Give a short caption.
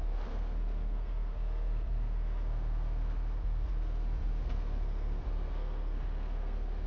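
A heavy engine running steadily with a deep, low rumble.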